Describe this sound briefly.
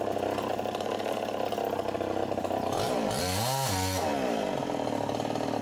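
Two-stroke chainsaw revved up and down again and again, its pitch rising and falling with the throttle.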